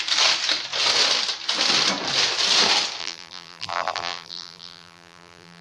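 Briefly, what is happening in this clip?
Thin plastic sheet crinkling as it is gathered up by hand.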